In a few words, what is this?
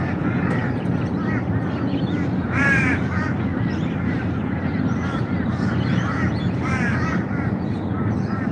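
crow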